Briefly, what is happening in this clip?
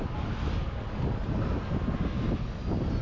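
Steady rumble of riding a moped in traffic: wind buffeting the microphone over road and engine noise, with no clear engine pitch standing out.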